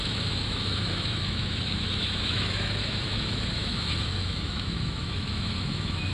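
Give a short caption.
Motor scooter riding at steady speed: wind rushing over the action-camera microphone over the steady drone of the engine.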